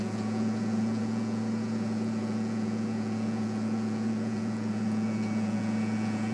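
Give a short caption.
Engine of asphalt paving equipment running steadily: a constant, even drone with a low hum that doesn't change pitch.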